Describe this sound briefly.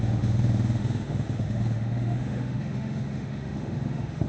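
Low, steady engine drone that slowly fades.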